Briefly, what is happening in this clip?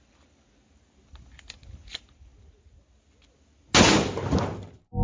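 A 12-gauge Huglu GX812S shotgun being loaded: a sharp metallic click.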